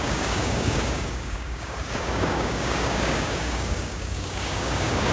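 Wind rushing over the microphone, a steady noise that swells and eases every second or two, with a low rumble beneath it.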